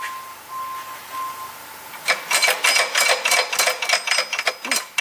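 Stanko 1M63 lathe headstock gear train and shift mechanism clicking and clattering as the gear-shift lever is worked by hand: a fast run of sharp metallic clicks with ringing that starts about two seconds in. The shift is sticking, which is traced to a worn disc inside the headstock.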